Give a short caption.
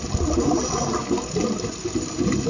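Underwater water noise picked up by a diver's camera.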